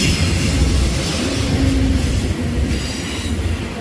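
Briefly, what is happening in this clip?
Amtrak Coast Starlight arriving: a diesel passenger locomotive rumbles past at close range.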